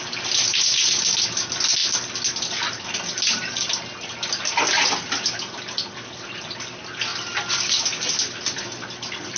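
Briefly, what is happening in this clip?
Water poured from a plastic dipper over a bather, splashing down in repeated bursts with dripping in between.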